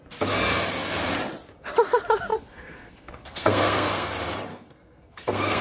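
Electric pressure washer jet blasting concrete in three bursts of about a second each, the trigger let go in between, with the pump's low hum running under each burst.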